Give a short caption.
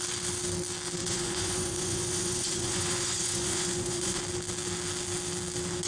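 Wire-feed MIG welding of a steel saw blade onto a shovel: the arc crackles and hisses in several bursts.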